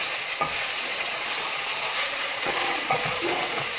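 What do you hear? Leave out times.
Minced meat (qeema) sizzling steadily as it fries in a nonstick pan.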